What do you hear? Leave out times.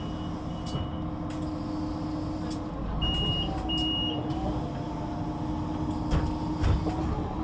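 Solaris Urbino 18 III articulated bus's DAF diesel engine running steadily at a standstill, with two short beeping signals and a sharp click.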